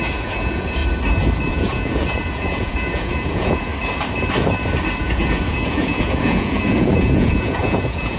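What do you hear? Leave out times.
Freight train cars rolling past a grade crossing.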